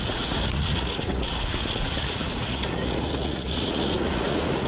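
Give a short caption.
Wind buffeting the microphone over the steady rush of water along the hull of a sailboat under sail.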